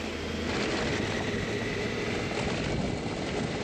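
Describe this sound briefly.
Honda Africa Twin motorcycle riding down a gravel road.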